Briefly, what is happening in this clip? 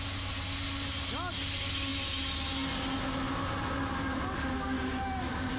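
Two GE AC44CW diesel-electric locomotives of a CSX freight train passing close by under power: a loud, steady engine rumble with a held tone.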